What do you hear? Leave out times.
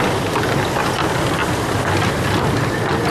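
Bicycle rattling as it rolls over boardwalk planks and paving: a run of irregular clicks and knocks.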